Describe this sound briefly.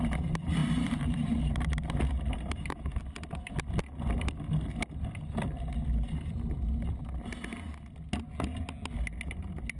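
Wind buffeting an action camera's microphone during a mountain bike ride over a rough dirt singletrack. There is a continuous low rumble, with frequent knocks and rattles from the bike jolting over bumps and roots.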